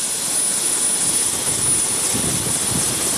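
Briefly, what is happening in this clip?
Light turbine helicopter running up on the ground.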